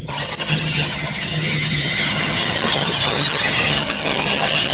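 Two radio-controlled monster trucks launching off the line and racing on dirt: a sudden start of electric motor and gear whine over tyre noise, with a few knocks as they run, the whine climbing near the end.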